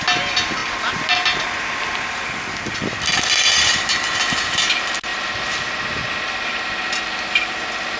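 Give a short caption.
A diesel engine running steadily at idle, with scattered sharp metallic clanks and squeaks as a railway carriage's wheels roll slowly along steel ramp rails off a low-loader trailer.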